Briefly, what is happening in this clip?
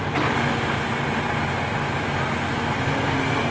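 Diesel engines of dump trucks and a hydraulic excavator running steadily at a low, even pitch.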